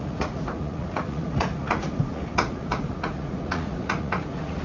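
Chalk tapping and scratching on a blackboard as words are written by hand: an uneven run of short, sharp clicks, about one every third of a second.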